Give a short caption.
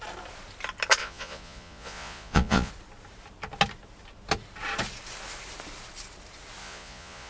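Scattered knocks and clicks of small toiletry items being handled and set down on a wooden desk.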